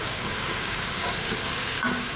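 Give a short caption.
Onions and whole spices sizzling in oil in an electric rice cooker's pot, a steady hiss that slowly dies down. A wooden spatula stirs through it.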